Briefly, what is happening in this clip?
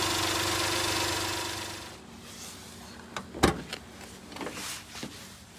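A 1996 Honda Acty truck's small three-cylinder engine idles steadily.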